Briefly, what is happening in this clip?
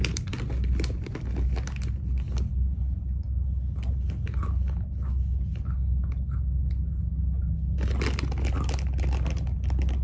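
Someone eating a crunchy snack.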